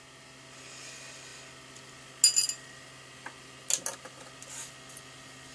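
ZVS driver and flyback transformer humming steadily once powered up, with a few short, sharp clicks over the hum. The loudest click comes about two seconds in.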